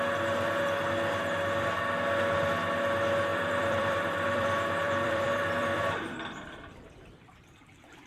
Mergenthalerring, Berlin, Deutschland - mobile concrete factory, pump
water pump at a mobile concrete factory, which was out of service because of a national holiday.
(SD702 AT BP4025)